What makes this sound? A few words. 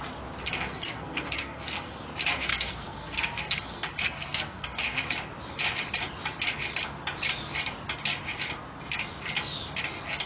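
ratchet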